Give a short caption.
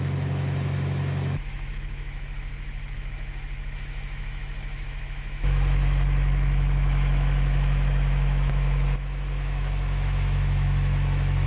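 Narrowboat's diesel engine running steadily at cruising speed, a low even chug.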